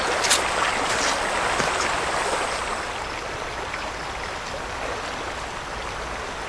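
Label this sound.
stream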